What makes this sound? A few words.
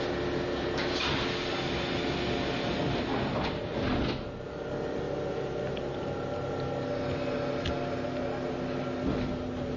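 train door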